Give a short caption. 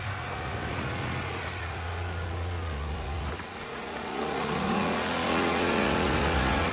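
Turbocharged Yamaha RMAX 1000's twin-cylinder engine revving under throttle while driving.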